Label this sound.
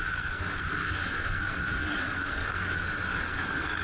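dirt bike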